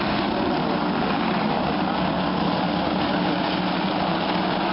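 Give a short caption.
A pack of stock car engines running together as the field circles the oval in tight double-file formation, a loud, steady drone with no sharp revving.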